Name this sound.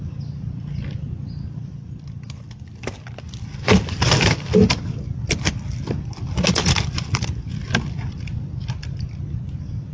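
twigs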